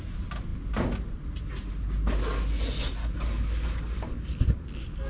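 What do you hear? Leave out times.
A steady low rumble with a few scattered knocks.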